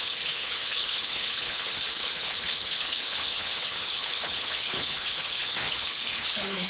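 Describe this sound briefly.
Cod fillets and sliced red onion frying in oil in nonstick pans, a steady sizzle throughout. A few light clicks come through it.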